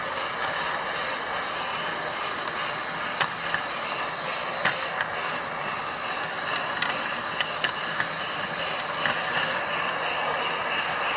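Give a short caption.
Garden-scale model train running along its track.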